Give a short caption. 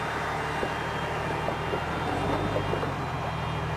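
Lifted Jeep's engine running at low speed, its revs rising and falling again and again as it crawls over rocks.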